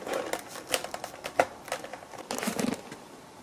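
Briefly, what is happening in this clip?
Handling noise as a black vertical fin is fitted against a foam flying-wing fuselage: scattered crinkling, rustling and light clicks, with a few sharp knocks.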